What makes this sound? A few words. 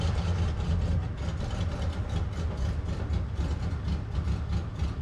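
engine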